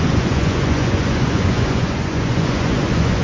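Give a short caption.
Heavy rain falling steadily, a loud, even hiss.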